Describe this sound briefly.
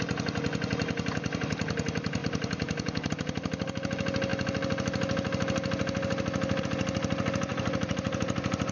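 Single-cylinder diesel engine of a two-wheel hand tractor running under load with a rapid knocking beat, as it pulls its cage wheels through flooded paddy mud.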